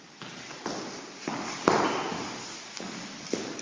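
Feet stepping and stamping on a hard studio floor as a man dances, about six irregular knocks, the loudest about two seconds in.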